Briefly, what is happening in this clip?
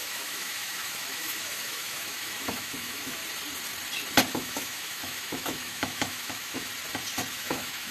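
Chopped herbs frying in an aluminium pan with a soft steady sizzle.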